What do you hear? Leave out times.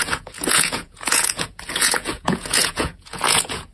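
Hands squishing and pressing slime.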